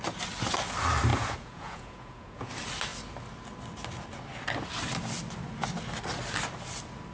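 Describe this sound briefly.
Paper pages of a handmade journal being turned by hand.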